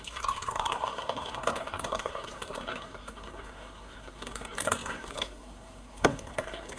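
Tea poured in a thin stream from a stainless steel teapot into a glass, splashing as the glass fills, in a long run and then shorter ones. A single sharp knock about five and a half seconds in.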